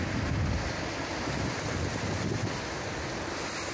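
Wind rumbling on the microphone in uneven gusts, with a faint hiss of outdoor noise behind it.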